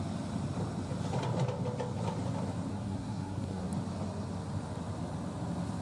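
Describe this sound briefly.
Hitachi hydraulic excavator's diesel engine running with a steady, even hum.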